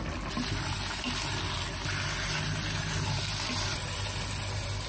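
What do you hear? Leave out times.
Diced chicken, onion and mushrooms sizzling as they fry in a nonstick pan while being stirred with a wooden spoon.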